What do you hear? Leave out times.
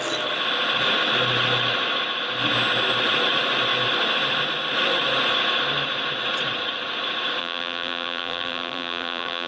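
Whirring and grinding of radio-controlled scale construction machines' electric motors and gearboxes running, with a thin high whine that switches on and off several times and short low hums swelling in between.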